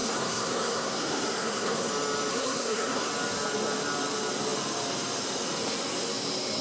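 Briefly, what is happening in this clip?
Automatic circular sawing machine running with a steady, high-pitched hiss.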